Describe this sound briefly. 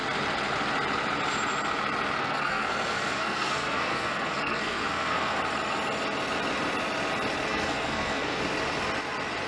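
City transit buses running close by: a steady whine from the drive.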